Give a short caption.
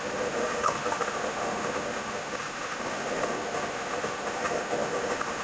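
Steady underwater noise picked up by a camera below the surface.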